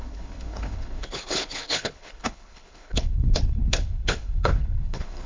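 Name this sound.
hand tool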